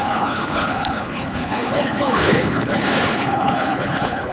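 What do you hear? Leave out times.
Football stadium crowd ambience.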